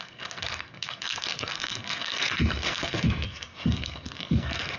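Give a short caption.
Pokémon trading cards being shuffled and flicked through by hand: a run of quick, crisp card clicks and crinkly rustles.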